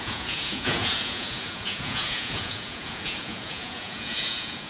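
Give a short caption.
HM 4000S servo cross-web labeller and its packaging line running.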